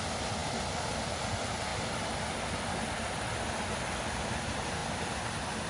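Stormwater pouring over the concrete outlet weir of a flooded dry detention pond: a steady rush of falling water as the pond drains after rain.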